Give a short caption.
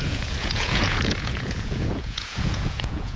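Wind buffeting the microphone, a gusting low rumble, with a few sharp clicks.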